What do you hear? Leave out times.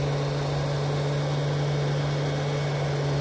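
Diesel engine of a railway utility track vehicle (UTV) running steadily at a constant pitch.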